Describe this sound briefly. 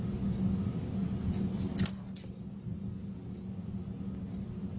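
A steady low machine hum with a fan-like hiss.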